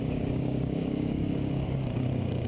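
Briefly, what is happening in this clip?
Yamaha WR450F supermoto's single-cylinder four-stroke engine running under way, heard close up from the bike, its pitch rising and falling with the throttle.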